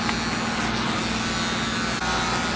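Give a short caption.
Electric hair clippers buzzing steadily against a customer's head during a haircut.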